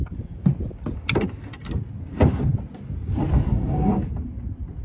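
Knocks and footsteps aboard a fibreglass sailboat, with one sharp thump about two and a half seconds in, then a second or so of sliding scrape at the cabin entrance.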